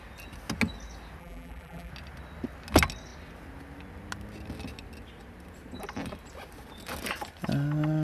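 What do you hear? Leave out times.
Plastic heat-shrink butt connectors and wire ends being handled and fitted, clicking and rattling now and then over a low steady hum.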